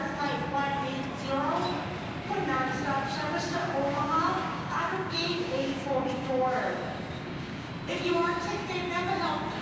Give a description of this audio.
Recorded with a pair of DPA 4060s and a Marantz PMD661